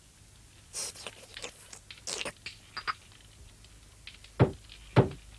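Three knocks on a door, about half a second apart, near the end, after a few lighter scuffing sounds.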